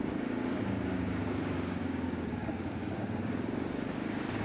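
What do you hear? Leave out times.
Quad bike engine running steadily under way, heard from on board.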